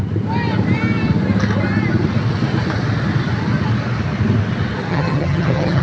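Motorcycles and scooters passing slowly in jammed traffic, their engines running steadily, with people's voices calling out over them during the first couple of seconds.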